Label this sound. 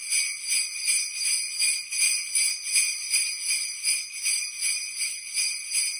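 sleigh bells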